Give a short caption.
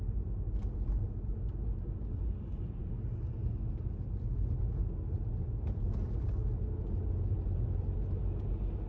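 Steady low rumble of a car driving, its road and engine noise heard from the moving car.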